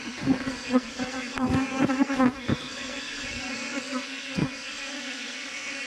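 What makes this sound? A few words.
honeybee swarm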